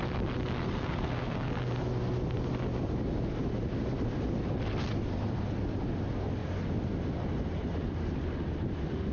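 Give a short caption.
Kawasaki Ninja ZX-10R's inline-four engine running under way.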